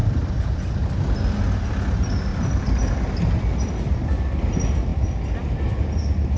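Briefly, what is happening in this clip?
Street sound with a vehicle on cobblestones.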